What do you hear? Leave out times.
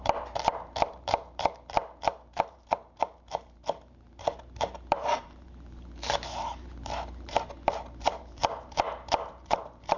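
Chef's knife chopping onion on a wooden cutting board.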